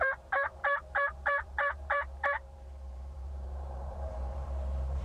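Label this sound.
turkey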